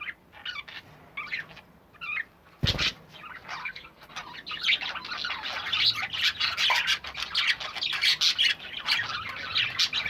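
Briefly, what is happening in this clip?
Show budgerigars chattering and warbling.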